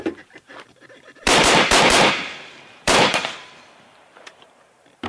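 AR-15-style rifle shots in a timed drill. A fast string of about four shots comes about one and a half seconds in, then a pair a second later, each group trailing off in an echo.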